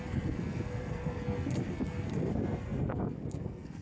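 Wind buffeting the microphone: a loud, uneven low rumble that swells in the second half, with a few brief clicks.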